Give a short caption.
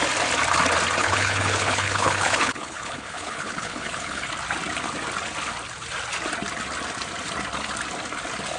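Water running from a pipe into a large aluminium basin, splashing over raw whole chickens as they are rinsed and rubbed by hand.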